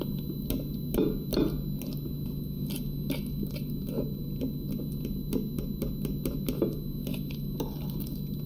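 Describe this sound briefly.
Metal fork mashing ripe bananas in a glass bowl, its tines clinking against the glass now and then.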